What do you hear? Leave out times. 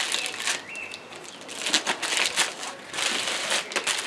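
Plastic bags crinkling and rustling as radio gear is handled and packed into a backpack, with a couple of sharp knocks as items are set down.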